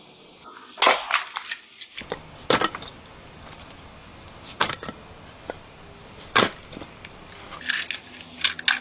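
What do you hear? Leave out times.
Axe splitting firewood on a wooden chopping block.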